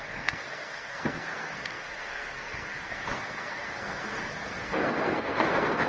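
Rough, stormy sea and wind making a steady rushing noise, with a few sharp ticks early on. About four and a half seconds in it turns louder and heavier as surf churns against a rock cliff.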